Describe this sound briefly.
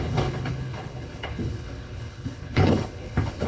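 Handling of a plastic LCD TV back cover as it is fitted back on.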